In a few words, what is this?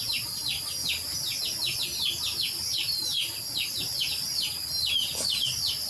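bird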